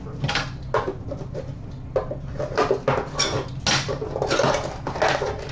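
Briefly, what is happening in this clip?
Trading cards and card boxes being handled on a glass countertop.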